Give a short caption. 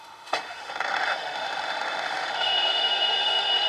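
RC Volvo L250G wheel loader's sound module.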